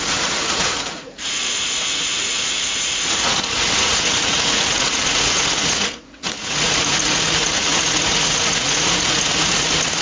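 Lego Technic plastic gear train spinning under a Lego electric motor, a dense whirring clatter of meshing plastic gear teeth. It cuts out briefly about a second in, runs quieter for a couple of seconds, comes back louder, and cuts out again for a moment near the middle.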